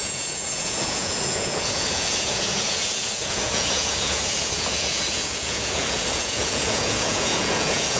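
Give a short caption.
Freight cars of a long mixed freight train rolling past at speed: a steady loud rumble and clatter of steel wheels on rail, with thin high squeals from the wheels coming and going.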